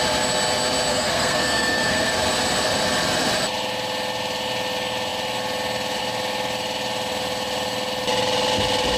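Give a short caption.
Steady machine drone with a light hiss from a sandblast cabinet setup running.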